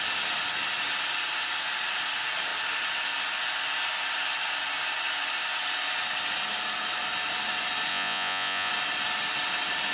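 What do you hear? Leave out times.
CNC end mill slot-milling a large metal ring under automatic program control: a steady machining whine made of several held tones over a noise of cutting.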